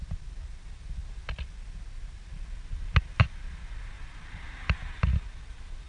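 Footsteps on tarmac, heard as a few scattered sharp taps, some of them in close pairs, over a low steady rumble on the microphone.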